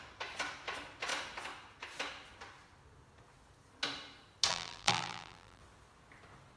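Kitchen utensils knocking: a run of about ten quick taps, roughly three a second, then after a pause three louder knocks about half a second apart with a brief ring, the last the loudest.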